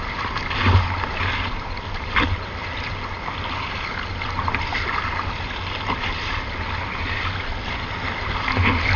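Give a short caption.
Sea water splashing and sloshing around a plastic sit-on-top kayak's hull and paddle blades as it is paddled through choppy surf, over a steady low rumble. A few sharper splashes stand out.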